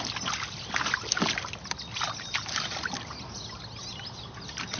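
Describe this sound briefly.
Water splashing and sloshing in a shallow plastic kiddie pool in irregular bursts as a puppy paws and stamps in it, over a steady trickle of water from a garden hose running into the pool.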